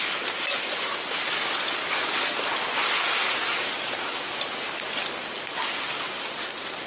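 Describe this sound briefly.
Footsteps crunching through snow and a loaded sled sliding over the snow behind them, with scattered sharp crunches, slowly growing fainter.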